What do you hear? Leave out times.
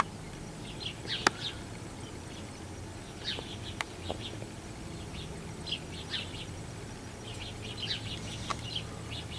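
Small songbirds chirping.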